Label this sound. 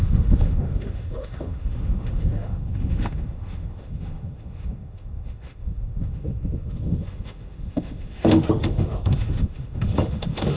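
wind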